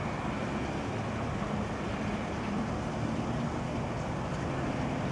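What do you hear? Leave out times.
John Deere 250D articulated water truck's diesel engine running steadily as the truck moves slowly.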